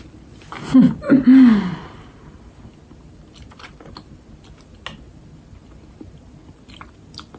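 A person chewing a hard, chewy strawberry bonbon close to the microphone. Two short hums falling in pitch come about half a second in, followed by faint, scattered wet mouth clicks from the chewing.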